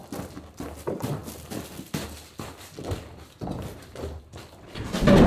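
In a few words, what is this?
footsteps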